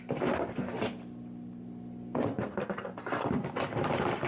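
Handling noise from lure packages being picked through: two short clattering bursts in the first second, then a busier run of plastic clicks and crinkles from about halfway on. A steady low electrical hum runs underneath.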